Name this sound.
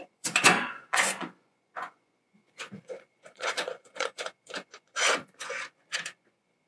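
ratchet wrench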